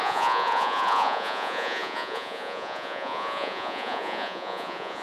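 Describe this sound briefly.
Many voices talking and calling out over one another: football spectators and players chattering on the touchline.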